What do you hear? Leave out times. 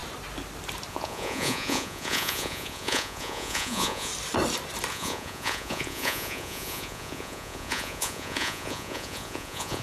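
Close-up crunching and chewing of crisp fried dried fish eaten with rice by hand, in irregular crackles and bites.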